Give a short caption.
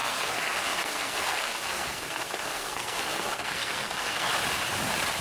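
Skis sliding and scraping over groomed snow, a steady hiss that swells and eases a few times.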